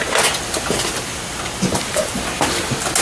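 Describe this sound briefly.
Hands working a Sanyo VWM-320 VCR and a VHS head-cleaning cassette.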